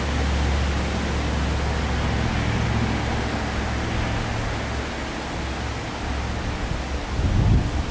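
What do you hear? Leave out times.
Sharp cracks of a sword blade slicing through plastic water bottles.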